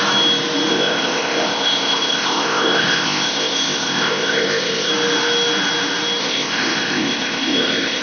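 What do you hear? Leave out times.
Cecotec Conga Popstar 4070 H2O cordless handheld vacuum running without its nozzle, with a steady high whine, sucking up birdseed, instant coffee and chunks of textured soy.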